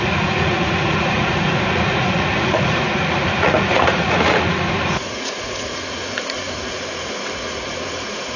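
Steady rushing kitchen noise with a few knocks and clatters about three and a half to four and a half seconds in. About five seconds in it drops suddenly to a quieter hiss, with light taps of a wooden spatula stirring curry paste in a steel wok.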